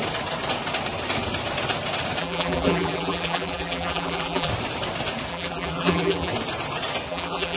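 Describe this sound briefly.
Lubricant-oil filling line and its chain conveyor running with a steady mechanical hum, carrying plastic jerrycans.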